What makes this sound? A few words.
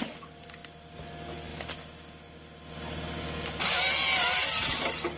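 tree harvester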